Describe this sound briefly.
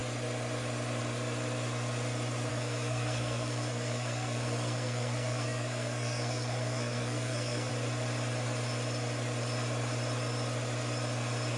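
Metal lathe running with the pulley spinning in it.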